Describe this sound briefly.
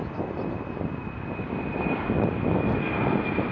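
Jet engines of a UPS Boeing 767 freighter climbing out after takeoff.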